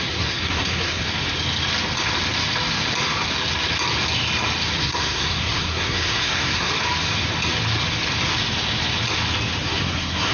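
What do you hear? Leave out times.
Chicken wings frying in oil in a pan: a steady sizzle.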